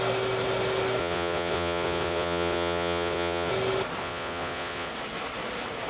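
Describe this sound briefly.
High-velocity pet dryer blowing air through its hose and nozzle onto a thick double coat: a steady rushing hiss with a steady hum.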